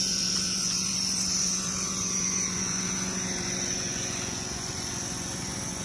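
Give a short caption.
Small engine of a concrete poker vibrator running steadily, with a constant high-pitched whine over its hum.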